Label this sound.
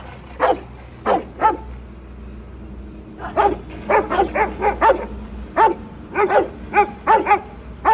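dog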